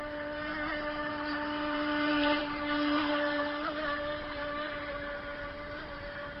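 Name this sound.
RC boat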